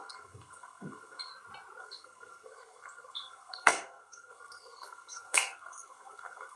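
Onions and carrots frying in oil in a pot, faintly crackling with scattered irregular pops over a steady hum, with two louder sharp pops about three and a half and five and a half seconds in.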